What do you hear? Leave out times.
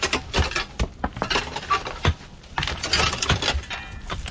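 Pickaxes and hoes striking and scraping hard, stony soil, with loose stones clinking. Several tools work at once, giving many uneven blows.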